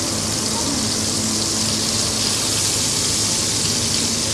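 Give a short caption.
Fish fillets sizzling in hot butter and olive oil in a frying pan as they are laid in one after another.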